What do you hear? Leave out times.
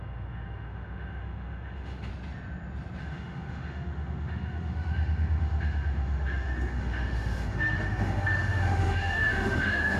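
A MARC commuter train hauled by an MP36PH-3C diesel locomotive approaches and rolls past.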